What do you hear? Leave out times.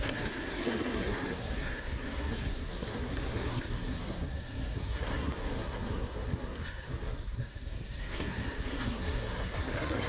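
Mountain bike descending a dirt downhill trail: steady wind rush on the camera microphone with tyre noise and the rattle of the bike over the ground, easing off briefly several times.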